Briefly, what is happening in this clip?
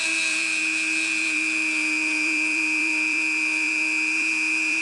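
Dremel rotary tool spindle running at about 30,000 RPM, a steady whine while it pushes a spinning copper wire against a ceramic plate in friction surfacing.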